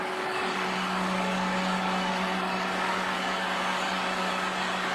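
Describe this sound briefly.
Three-axis gun drilling machine running: a steady mechanical hum with a constant low note and an even hiss over it, unchanging throughout.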